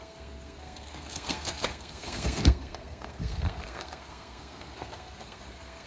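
Clear vinyl umbrella rustling as it is pushed open, ending in a sharp click about two and a half seconds in as it locks open, followed by a couple of low thumps, over steady rain.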